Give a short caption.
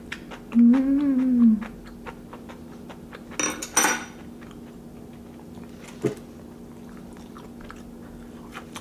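Close-up eating sounds: chewing, with chopsticks and utensils clicking against paper cups and a glass kimchi jar.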